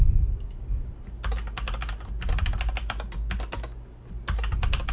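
Typing on a computer keyboard: a quick run of keystrokes, a short pause about four seconds in, then another run. A dull low thump comes right at the start.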